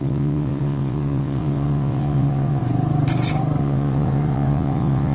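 A motor vehicle engine idling steadily close by, a low even drone. A brief high squeak sounds about three seconds in.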